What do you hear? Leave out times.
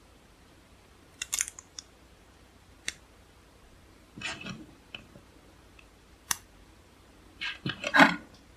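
Plastic LEGO pieces clicking and snapping as they are handled and pressed together by hand: scattered sharp clicks and small knocks with quiet gaps between.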